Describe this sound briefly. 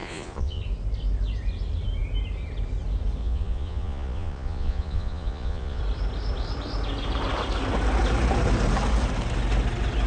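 A car drives up and pulls to a stop, with birds chirping.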